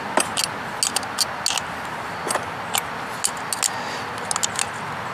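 Scattered light metallic clicks and taps, irregular and a few a second at most, from tools and small parts being handled while a generator carburetor is put back together.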